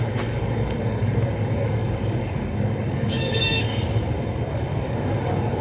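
Steady low motor-vehicle engine rumble, with a short high-pitched tone, like a toot, about three and a half seconds in.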